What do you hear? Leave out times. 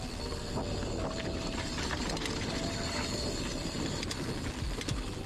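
Mountain bike riding a dirt forest trail: a steady rumble of tyres over the ground and wind on the mic, with short high whines that come and go and a few sharp clicks.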